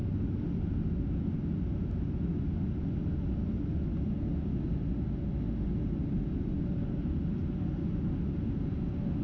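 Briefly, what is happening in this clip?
Steady low rumble inside the cabin of a Boeing 737-800 taxiing, its CFM56-7B engines at low power.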